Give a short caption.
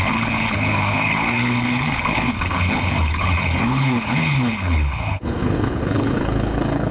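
Crosskart engine heard from the inboard camera, revving hard and dropping back again and again through gear changes.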